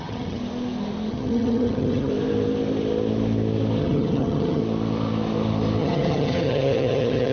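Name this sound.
engine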